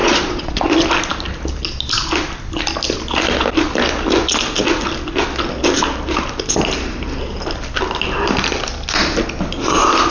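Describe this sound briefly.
Close-miked biting and chewing of fresh baby green grapes pulled off the bunch by mouth. Two eaters make juicy pops, crunches and wet squishes in a dense, irregular stream of small clicks.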